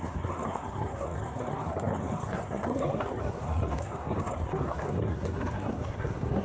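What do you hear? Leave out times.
A vehicle rolling slowly along a dirt road.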